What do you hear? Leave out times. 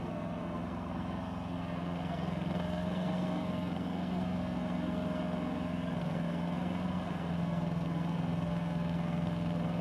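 Kobelco SK007-3 micro excavator engine running steadily while the machine swings and moves its arm; its note shifts slightly a couple of times as the hydraulics are worked.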